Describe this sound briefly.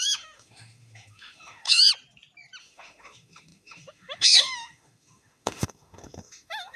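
Rose-ringed (Indian ringneck) parakeets calling.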